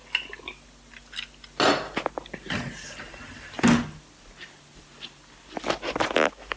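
Handheld phone camera being carried: rustling and several sharp bumps close to the microphone, the loudest near the end.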